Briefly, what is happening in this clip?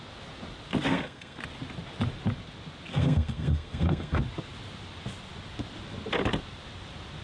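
Knocks and thumps of a large plastic cooler being shifted and strapped down on a metal vehicle roof rack.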